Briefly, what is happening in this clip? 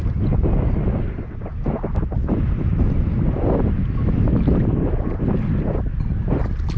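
Strong wind buffeting the microphone: a heavy, gusting rumble over the sound of choppy lake water.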